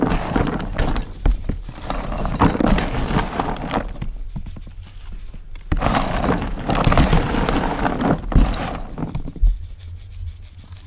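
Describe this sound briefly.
Sugar-coated popcorn being stirred and scooped with a metal scoop in a cooling tray: crunchy rustling and scraping in bursts.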